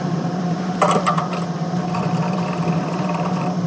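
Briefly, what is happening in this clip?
Steady low hum of quiet room tone.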